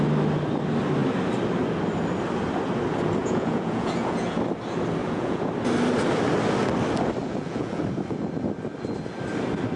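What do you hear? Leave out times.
Light rail train running along a street track, its drive giving steady low hums that shift in pitch in steps, over the rumble of the wheels on the rails. Street traffic runs alongside.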